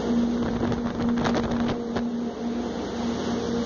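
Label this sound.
machine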